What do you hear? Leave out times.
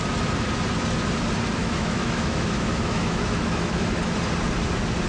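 John Deere STS combine harvester running steadily while harvesting: a continuous engine and threshing-machinery drone with a steady hum.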